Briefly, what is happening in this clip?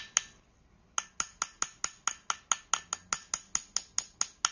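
Small hammer tapping quickly on a copper pin set in a knife handle, peening it over against a steel block.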